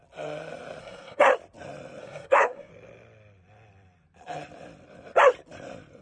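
An angry dog growling with bared teeth, breaking into three sharp barks: two about a second apart early in the growl and one more near the end, the barks the loudest sounds.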